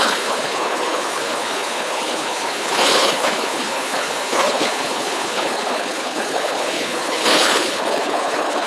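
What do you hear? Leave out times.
The Smethwick Engine, a Boulton & Watt steam beam engine, running in steam. It makes a steady hiss.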